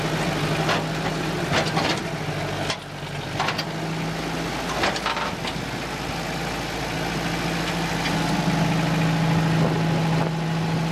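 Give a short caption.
John Deere farm tractor engine running steadily.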